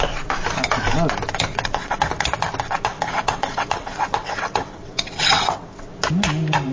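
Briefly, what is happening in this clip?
A metal spoon stirs thick sweet pongal of rice, milk and palm jaggery in a small metal pressure cooker, with a quick run of clicks and scrapes as the spoon knocks and drags against the pot.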